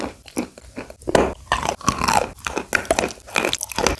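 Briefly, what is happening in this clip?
Close-miked biting and chewing of sawn chalk coated in wet clay paste.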